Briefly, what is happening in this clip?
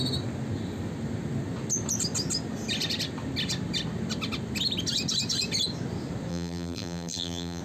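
Male red siskin (Spinus cucullatus) singing.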